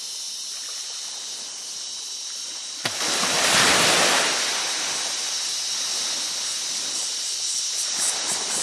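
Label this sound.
ocean waves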